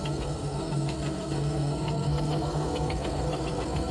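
Lathe running with its jaw chuck spinning as the speed is dialled up: a steady motor hum with faint, irregular ticking, getting slightly louder about two seconds in.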